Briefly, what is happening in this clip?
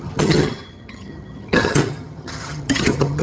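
Metal tongs clanking and scraping against a stainless steel steam table and its pans.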